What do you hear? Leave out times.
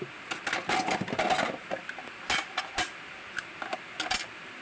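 Dishes and utensils clinking and knocking as they are handled at a sink.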